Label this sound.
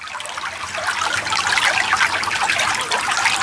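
creek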